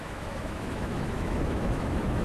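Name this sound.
noise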